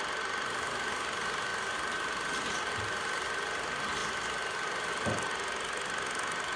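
Steady hum with a constant high-pitched tone running under it, and one soft low thump about five seconds in.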